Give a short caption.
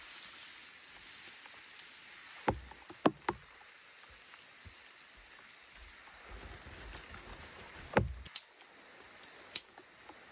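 Irregular sharp knocks, cracks and rustles of a long dead wooden branch being dragged and handled over the forest floor, along with footsteps.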